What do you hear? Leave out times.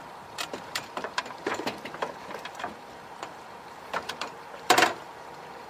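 Scattered knocks and rattles of a landing net and fishing gear against a boat's deck as a netted fish is handled.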